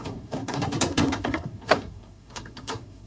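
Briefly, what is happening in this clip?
A wooden shop door being shut and locked.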